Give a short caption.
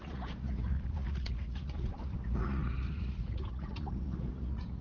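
Wind buffeting the microphone in gusts, with scattered small clicks and knocks over it.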